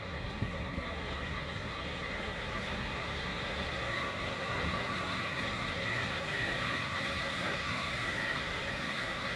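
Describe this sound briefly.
Train running through the station.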